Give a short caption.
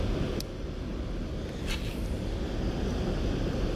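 Steady rushing of a flowing river, with a few sharp clicks.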